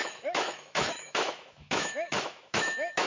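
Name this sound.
pistol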